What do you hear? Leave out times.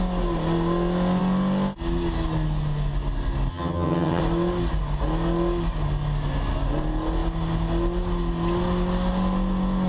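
Lotus Elise S1 Sport 135's Rover K-series four-cylinder engine, heard from inside the cabin, revving up and down over and over as the throttle is worked to hold the car in a drift.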